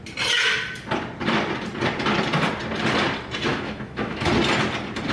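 Ice cubes from a refrigerator's dispenser dropping into a Stanley tumbler: an irregular run of clattering knocks starting about half a second in.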